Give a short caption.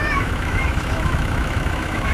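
Large Easter bonfire burning with a steady low rumble, with scattered distant voices of onlookers over it.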